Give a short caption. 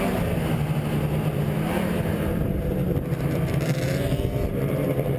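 Arctic Cat snowmobile engine running while riding, its note wavering.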